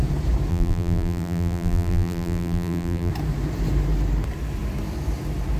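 Steady engine and road rumble heard from inside a car's cabin while driving on a wet street, with a few faint clicks.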